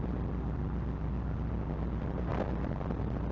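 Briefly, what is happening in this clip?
Steady low drone of a car ferry's engines and machinery.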